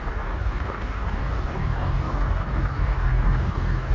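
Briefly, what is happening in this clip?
A vehicle rolling along a rough road: a steady engine and road rumble, with wind buffeting the microphone.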